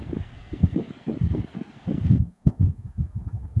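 Soft, irregular low thumps and knocks, several a second, over a faint hiss that cuts off about two and a half seconds in.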